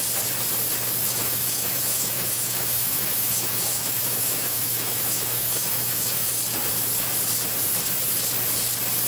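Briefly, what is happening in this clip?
Pencil painting machine running: a steady low hum under a constant hiss, with a few faint ticks.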